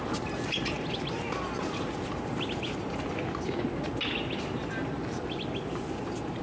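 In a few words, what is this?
bird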